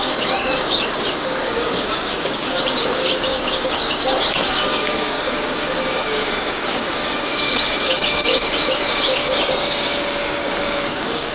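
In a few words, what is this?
bird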